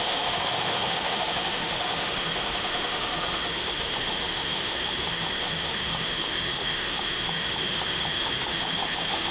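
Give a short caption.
Homemade miniature single-cylinder engine running at high speed with a rapid, even beat.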